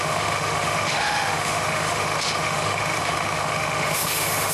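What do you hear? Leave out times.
An engine idles with a rapid, irregular rattle of clicks.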